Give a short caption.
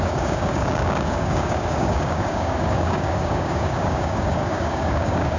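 Boeing 737-800's CFM56 engines in reverse thrust during the landing rollout, heard inside the cabin.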